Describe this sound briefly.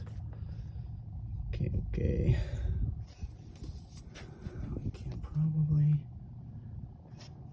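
Scattered metal knocks, clunks and scrapes as a heavy automatic transmission, resting on a trolley jack, is shifted and lined up against the engine.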